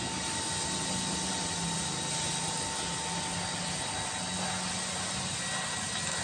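Steady background rumble and hiss with a faint steady high whine, unchanging throughout.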